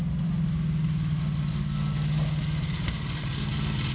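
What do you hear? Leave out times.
1984 Ford F700 grain truck's gasoline engine running steadily as the truck drives off and comes back around, a constant low engine hum.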